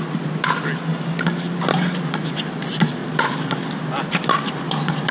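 Pickleball rally: sharp pops of paddles striking a plastic pickleball and the ball bouncing on the hard court, about seven at uneven spacing, the loudest in the second half. The hitter is alternating firm drives and soft dinks.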